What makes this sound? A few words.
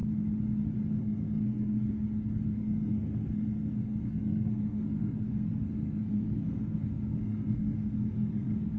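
jet engine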